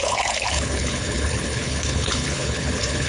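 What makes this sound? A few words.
faucet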